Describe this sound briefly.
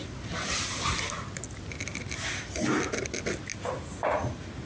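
Ballpoint pen drawing on lined notepaper: faint, scattered scratching strokes with a few light clicks.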